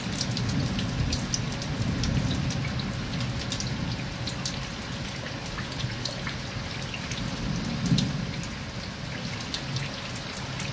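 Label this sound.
thunderstorm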